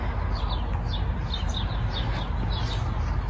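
Small songbirds chirping outdoors: short, high, falling chirps several times a second, over a low steady rumble.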